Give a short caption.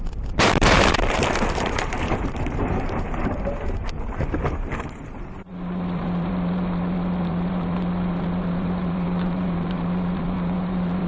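Dashcam audio of road and wind noise.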